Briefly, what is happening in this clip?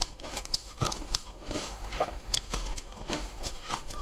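Crushed matcha ice crunching and crackling as it is bitten, chewed and squeezed in gloved hands, a dense unbroken stream of crisp crackles picked up close to a clip-on microphone.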